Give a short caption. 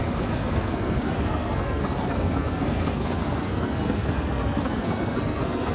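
Medical mattress production machine running at full speed: a loud, steady mechanical din with no clear beat, from motors, rollers and conveyors working together.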